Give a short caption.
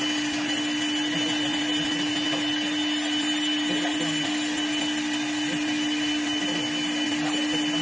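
Camel CA1530 CNC wood lathe running and cutting a wooden pool cue blank. It makes a steady motor hum with a high, thin whine above it, over an even hiss of the cutter shaving wood.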